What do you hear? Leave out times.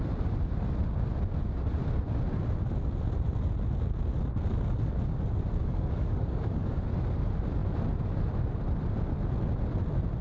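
Steady road noise inside a moving car's cabin: engine and tyres running on a wet road, loud and even, with the most weight in the low end.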